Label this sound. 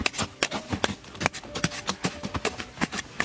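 digging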